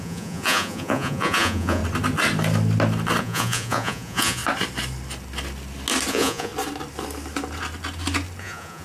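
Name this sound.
epoxy flashing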